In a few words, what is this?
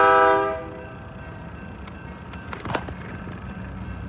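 train horn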